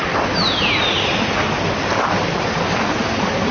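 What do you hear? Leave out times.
Forest ambience.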